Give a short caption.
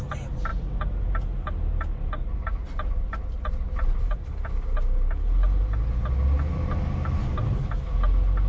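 Scania S500 truck's 13-litre straight-six diesel running under way, heard inside the cab as a steady low drone.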